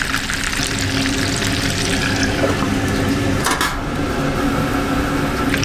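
Hot oil sizzling and crackling around a meat patty frying in a pan, with an abrupt change about three and a half seconds in to food bubbling in deep oil in a wire strainer. A steady low hum runs underneath.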